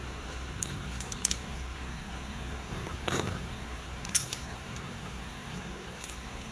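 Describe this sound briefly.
Scattered sharp clicks and clacks of small hard stationery items, such as pencils and a pencil case, being handled. There are about a dozen irregular knocks.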